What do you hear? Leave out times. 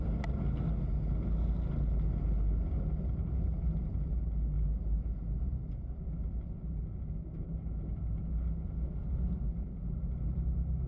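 Race pickup truck's engine running at low, steady throttle, a loud deep drone with small rises and falls, heard from onboard the truck.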